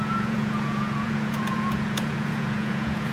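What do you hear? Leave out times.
Key and touchpad-button clicks on a Dell Latitude D520 laptop.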